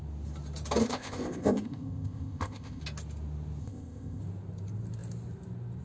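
Small metallic clinks and rattles of wire terminals and tools being handled while cables are connected to a 12-volt battery, a cluster about a second in and single clicks after. A steady low hum underneath drops away about four seconds in.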